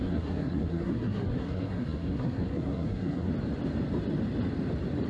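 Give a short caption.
Freight cars of a manifest train rolling past: a steady rumble of steel wheels on rail.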